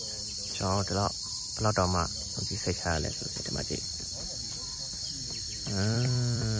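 Steady high-pitched insect buzzing from forest insects such as crickets or cicadas. A low voice is heard in short bursts around half a second in, and makes one drawn-out sound near the end.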